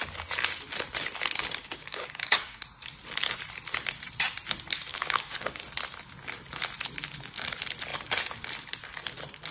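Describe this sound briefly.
Thin clear plastic wrapper crinkled, squeezed and twisted between the fingers.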